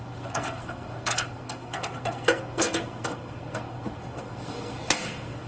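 Sharp metal clicks and clatters as the blade guards on a horizontal cutoff saw are handled and locked down. There is a quick run of them in the first three seconds, then two single clicks near the end, over a steady low hum.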